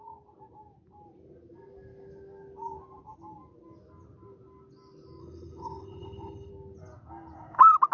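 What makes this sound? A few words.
zebra dove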